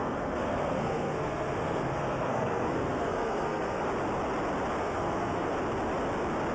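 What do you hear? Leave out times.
GE LM1500 industrial gas turbine running at a steady setting: a loud, even roar with no change in pitch.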